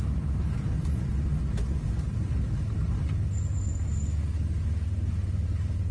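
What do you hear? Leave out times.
Steady low drone of an AWD minivan's engine and drivetrain heard from inside the cabin, crawling along a rough dirt track. A few faint clicks or knocks sound from the body over the bumps.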